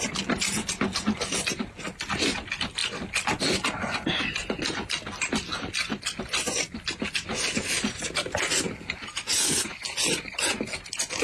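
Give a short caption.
Close-miked eating sounds: people slurping noodles and chewing, with wet smacking clicks and breathy sucking in quick irregular runs.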